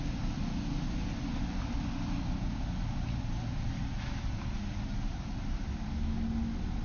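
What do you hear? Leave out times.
Steady low rumble of distant urban traffic.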